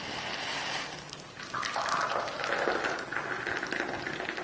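Hot pomegranate-seed tea poured from a stainless steel saucepan through a wire mesh strainer into a china teacup: a steady splashing trickle of liquid into the cup.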